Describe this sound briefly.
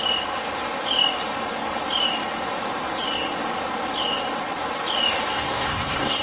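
A steady, pulsing high-pitched insect chorus.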